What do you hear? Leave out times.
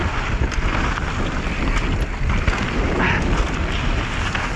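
Mountain bike riding fast down a rough trail: wind rushing over the microphone, tyres rolling over dirt and stones, and the bike rattling with many scattered clicks and knocks.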